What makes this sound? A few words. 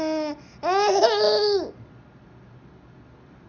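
baby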